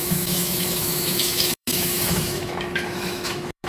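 Kitchen faucet running into the sink as the crockpot lid is rinsed under it: a steady rush of water that thins out past the middle. The sound cuts out for an instant twice.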